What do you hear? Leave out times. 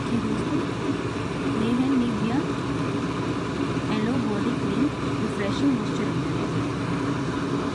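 Steady background noise with indistinct, wavering voices in it.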